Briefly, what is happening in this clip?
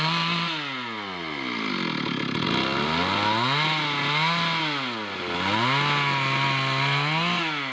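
Stihl two-stroke chainsaw ripping a log lengthwise into planks.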